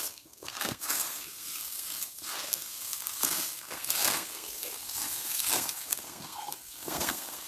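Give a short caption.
Dry chopped sugarcane and grass forage rustling and crackling as it is tossed and mixed by hand, in irregular handfuls.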